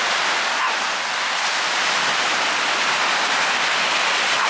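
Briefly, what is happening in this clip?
Small sea waves breaking and washing up on a sandy beach, a steady surf hiss.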